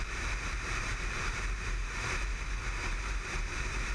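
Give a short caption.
Motorcycle cruising steadily at highway speed, heard from a camera mounted on the bike: a constant rush of wind and road noise over the engine, unchanging throughout.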